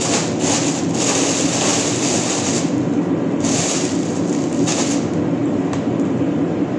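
Clear plastic bag crinkling and rustling in repeated bursts as food is packed into it, over a steady low hum.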